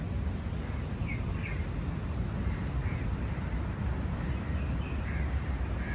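Crows cawing several times in short calls over a steady low rumble of outdoor ambience.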